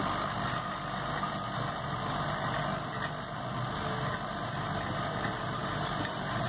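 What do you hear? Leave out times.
Vibratory bowl feeder running steadily, a continuous rattle of plastic caps jostling in the vibrating bowl and climbing its spiral track over a low hum from the drive.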